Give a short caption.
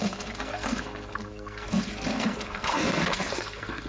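Water running and trickling, with a faint steady hum underneath.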